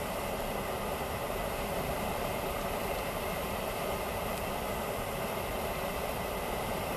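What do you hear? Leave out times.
Patrol car driving, heard from inside the cabin.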